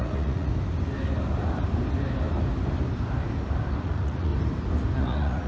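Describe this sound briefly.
Steady city traffic rumble from a nearby street, with faint voices in the background.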